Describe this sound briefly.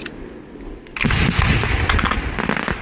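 Aerial fireworks display: a dense, rapid string of sharp bangs and reports.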